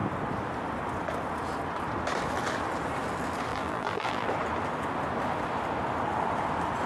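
Outdoor ambience of a large city square: a steady wash of distant city noise with a few short sharp knocks, the loudest about four seconds in.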